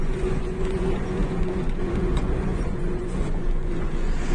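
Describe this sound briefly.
Engine and road noise of a vehicle cruising steadily along a highway, heard from on board: a steady hum over a deep, even rumble.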